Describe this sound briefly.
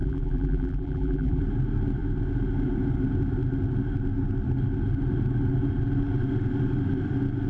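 Motorcycle engine running steadily at road speed, with wind rushing over the bike-mounted camera.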